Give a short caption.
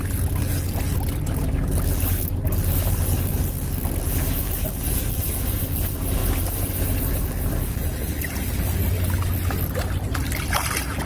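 A boat engine running steadily as a low drone, with scattered sharp clicks over it.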